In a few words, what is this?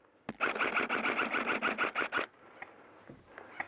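airsoft gun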